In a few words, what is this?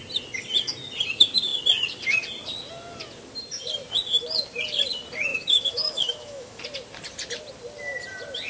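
songbirds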